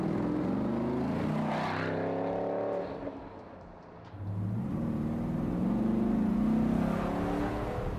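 The Defender's swapped-in LT1 V8 accelerating hard at full throttle: revs climb for about three seconds, drop away and go quieter for a second or so at a gear change, then climb again.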